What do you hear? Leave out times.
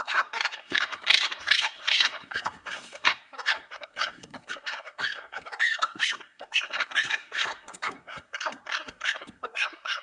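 Chukar partridge calling.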